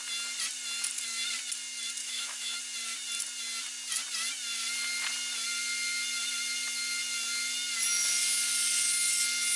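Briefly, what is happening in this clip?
Truck-mounted loader crane working on its hydraulics: a steady whine of several tones. Occasional scrapes, creaks and knocks come through.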